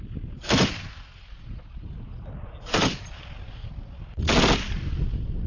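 DShK 12.7 mm heavy machine gun firing three short bursts about two seconds apart, the third a little longer, each shot echoing away.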